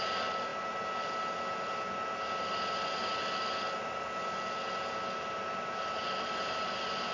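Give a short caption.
Metal lathe running, turning a stainless steel rifle muzzle brake to a taper: a steady motor whine.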